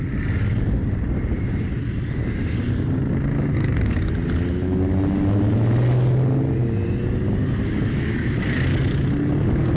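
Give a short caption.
Several motorcycles riding past one after another, each engine note rising and falling as it passes, over a steady low rumble.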